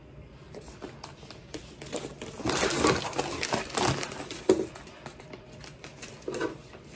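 Clear plastic packaging crinkling and rustling as a bagged garment is handled and lifted out of a cardboard box, with paper cards rustling; loudest about two and a half to four seconds in.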